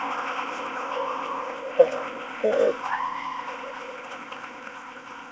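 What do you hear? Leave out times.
Audience applauding, slowly dying down.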